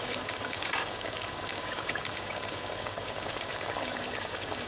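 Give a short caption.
Hilsa fish curry simmering in a metal wok, the gravy bubbling steadily, with a few sharp clicks.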